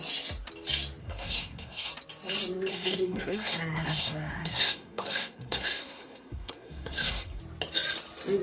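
Metal spatula scraping and clattering around the inside of a metal wok over a wood fire, in quick repeated strokes of roughly two a second.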